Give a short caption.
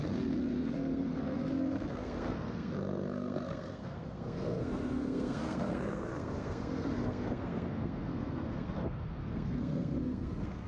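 Dirt bike engine running under throttle through corners, revving up and down in pitch as it accelerates and backs off.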